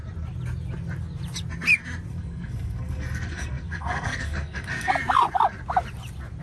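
Short duck calls from a mother duck and her newly hatched ducklings, a breathy hiss and then a quick cluster of calls about five seconds in, over a steady low hum; the mother is reacting to her ducklings being handled.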